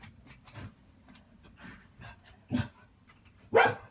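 A dog barking a few short times, the loudest bark near the end, with faint light clicks in between.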